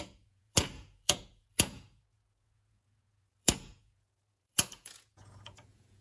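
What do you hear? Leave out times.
Sharp metal clicks and taps as the parts of an old pipe vice are handled and worked loose.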